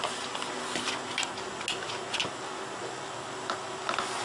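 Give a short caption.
Scattered light taps and knocks of a cat batting a plastic slipper about on a hard floor, over a faint steady background.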